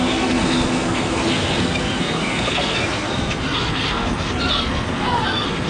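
A seabird colony calling: many birds giving short, wavering high calls over one another, over a steady wash of surf and wind.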